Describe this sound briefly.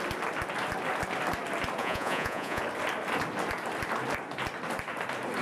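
Theatre audience applauding: steady, dense clapping from many hands.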